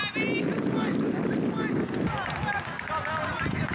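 Live field sound of a girls' soccer match: a player's shout near the start, then scattered short calls from players and sidelines over a steady low rumble, as of wind on the microphone.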